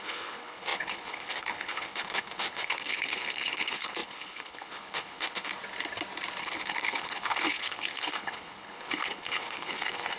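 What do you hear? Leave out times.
Irregular small clicks and rattles of a hand screwdriver driving screws into a plastic car heater control housing, with the plastic unit and tools handled on the bench.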